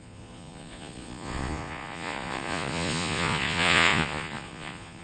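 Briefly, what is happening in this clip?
Fat bike's wide tyres rolling over snow.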